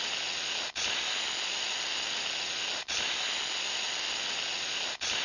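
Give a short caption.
Hissing spray from a rubber-bulb mist sprayer.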